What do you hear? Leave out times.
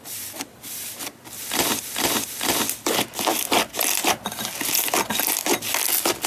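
Hands squeezing, pressing and tearing clay and slime, close to the microphone.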